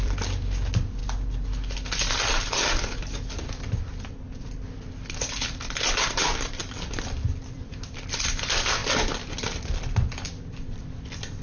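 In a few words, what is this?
card pack wrapper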